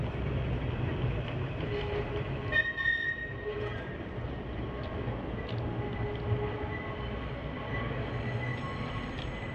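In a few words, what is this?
tram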